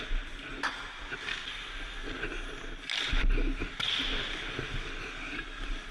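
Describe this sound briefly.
Hockey skate blades scraping across the ice in an echoing rink, with several sharp knocks of pucks and sticks.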